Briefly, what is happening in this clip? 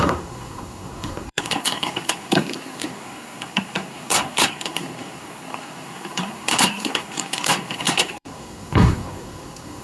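Hands spreading damp sphagnum moss over plastic mesh: faint, irregular taps and clicks of fingers and mesh on the tabletop.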